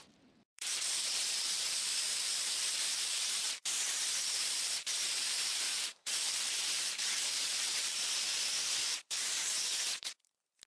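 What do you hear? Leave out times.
Corded electric chainsaw ripping lengthwise through a log on a homemade board-guided chainsaw mill: a steady, noisy cutting sound.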